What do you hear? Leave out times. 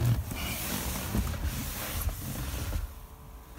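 Rustling and rubbing handling noise from a phone being moved around inside a car, with a low rumble.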